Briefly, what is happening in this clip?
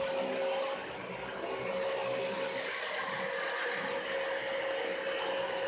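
Upright vacuum cleaner running steadily, its motor holding a constant whine, as it is pushed across the floor.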